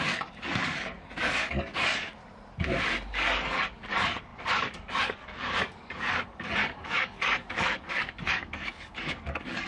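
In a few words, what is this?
scrubbing brush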